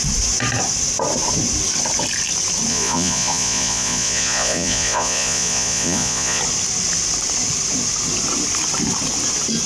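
Boiling water poured in a thin stream onto a lump of fresh cheese curd in a metal pot: a soft steady trickle and splash, with a few light knocks.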